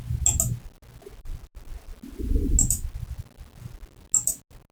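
Three faint computer mouse clicks, a second or two apart, over near silence.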